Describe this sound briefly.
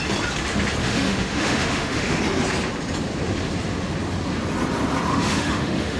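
Norfolk Southern freight train's tank cars and boxcars rolling past close below, with a steady clatter of steel wheels over the rails. A brief faint wheel squeal comes now and then.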